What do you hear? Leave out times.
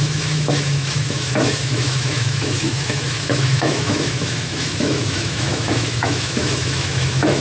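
Ground spice paste with sliced ginger sizzling in hot oil in a wok while a spatula stirs and scrapes it.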